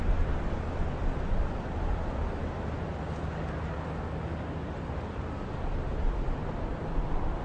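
Low, steady background rumble with a faint hum underneath, swelling a little about six seconds in; no bird calls stand out.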